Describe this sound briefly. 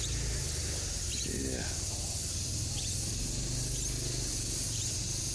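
Steady high-pitched insect chorus of crickets.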